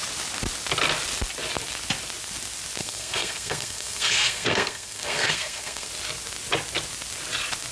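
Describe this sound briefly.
Scattered knocks, thuds and rustling as a person clambers up onto the top of a door.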